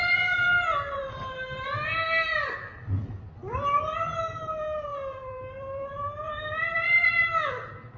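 A cat yowling defensively: two long, drawn-out yowls, each wavering in pitch. The first ends about two and a half seconds in, and the second lasts about four seconds after a short pause.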